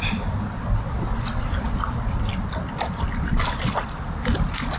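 River water sloshing and trickling over a low steady rumble, with short, sharp splashes and clicks coming irregularly, as a hooked brown trout thrashes at the surface.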